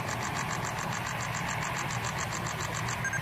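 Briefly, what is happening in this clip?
Distant car traffic on a mountain road: a low, steady engine hum.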